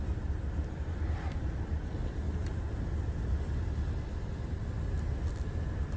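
Wind and road noise of a moving car with the side window open, heard from inside: a steady deep rumble of wind on the microphone with a hiss above it.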